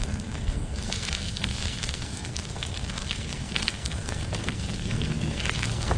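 Noise of a moving bicycle: wind rumbling on the microphone, with irregular crackles and clicks from the tyres on the road and the rattling bike. A steady low hum joins about five seconds in.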